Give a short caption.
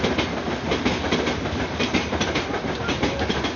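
Loaded coal freight train of open gondola wagons rolling past, its wheels clicking over the rail joints over a steady rumble.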